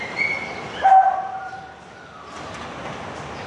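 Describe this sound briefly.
Dog whining in thin high-pitched whimpers.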